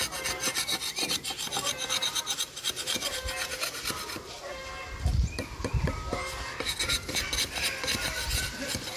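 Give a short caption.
A metal blade scraping the bare wood of a ring stripped of bark on a mango branch, the girdle cut for an air layer.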